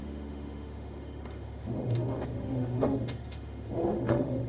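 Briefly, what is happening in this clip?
A steel motorboat's engine runs steadily at low revs.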